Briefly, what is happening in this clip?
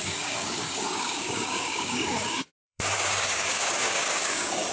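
Steady rushing and splashing of an artificial waterfall.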